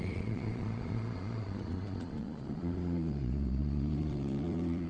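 A vehicle's engine running while driving, its revs dropping about two and a half seconds in and climbing again soon after.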